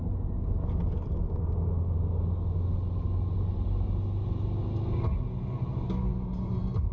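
Subaru WRX's turbocharged flat-four engine and tyre noise heard from inside the cabin while driving, a steady low drone. A few sharp clicks or knocks come in the last couple of seconds.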